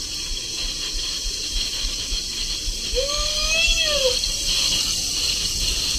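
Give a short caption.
Water rushing through an enclosed tube water slide as a rider slides down it, a steady hiss.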